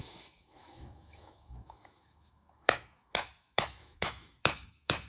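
A hammer pounding a pointed wooden garden stake into lawn soil: after a quiet start, about seven sharp strikes roughly two a second, beginning about two and a half seconds in, each with a short metallic ring.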